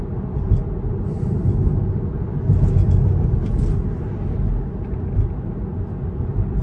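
Road and tyre noise inside a Tesla's cabin at about 45 mph: a steady low rumble with no engine note, and a few faint ticks.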